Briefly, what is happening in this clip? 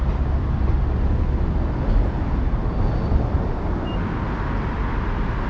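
Busy city road traffic: cars driving past close by, a steady rumble of engines and tyres on the road.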